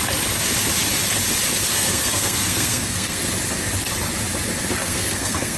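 Hot oil sizzling and crackling steadily in a wok as tater tots deep-fry, with a few light clicks as metal tongs lift them onto a wire draining rack.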